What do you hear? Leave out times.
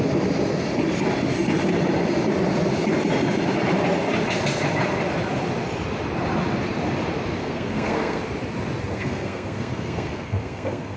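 Baltimore Metro SubwayLink train at a station platform.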